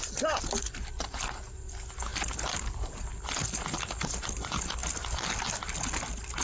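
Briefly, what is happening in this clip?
Police body-camera audio of a chase.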